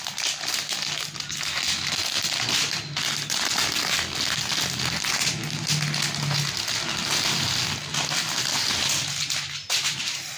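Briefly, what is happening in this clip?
Plastic packaging crinkling and rustling as it is handled: a plastic courier mailer and a clear plastic garment wrapper being opened.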